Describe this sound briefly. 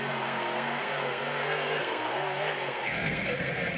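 Rock bouncer race buggy's engine revving hard, its pitch rising and wavering with the throttle as it claws up a steep dirt hill with dirt spraying from the tyres.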